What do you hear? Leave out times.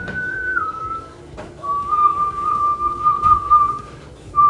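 A person whistling a slow tune of long held notes.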